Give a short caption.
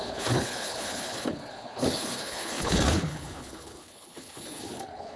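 Rolls-Royce Merlin V12 of a vintage hydroplane running through its short open exhaust stacks during a cold-start warm-up. Its level swells and drops back several times.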